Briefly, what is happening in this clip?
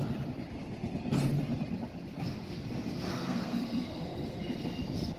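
Freight train's container wagons rolling past at close range, the wheels rumbling and clicking over the rail joints.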